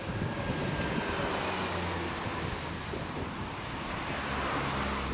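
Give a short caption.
A motor vehicle passing close by.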